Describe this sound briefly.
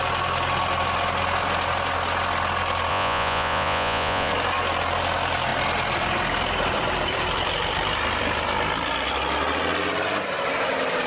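Fendt Favorit 614 LSA tractor's six-cylinder diesel engine running as it pulls a grading box.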